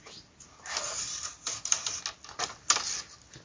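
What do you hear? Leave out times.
Bamboo being worked by hand.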